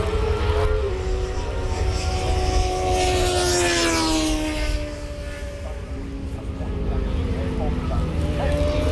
Silverstone Circuit, Towcester, UK - british motorcycle grand prix 2013 ...
moto2 fp1 2013 ...